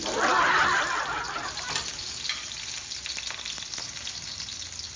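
Sliced onion, ginger and garlic sizzling in hot oil in a stainless steel wok. The sizzle swells sharply about half a second in, then settles to a steady hiss with a few light clicks.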